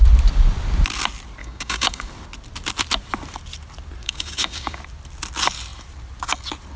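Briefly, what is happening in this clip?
Knife chopping an onion on a wooden cutting board: a run of irregular, crisp cuts.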